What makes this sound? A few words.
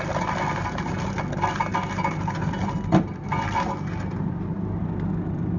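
ice dispenser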